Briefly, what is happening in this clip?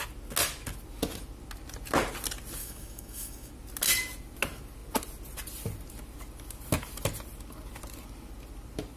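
Plastic bottom cover of a Dell Latitude laptop being pressed down into place, giving a dozen or so sharp, irregular clicks and snaps as its clips seat.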